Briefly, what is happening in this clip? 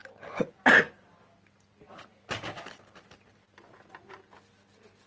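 Handling noise: scattered sharp clicks and knocks.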